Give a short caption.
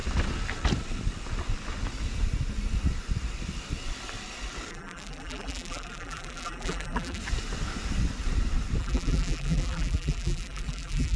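Mountain bike descending a rough trail: the tyres run over dirt and rocks, with irregular knocks and rattles from the bike over bumps. Wind rumbles on the microphone.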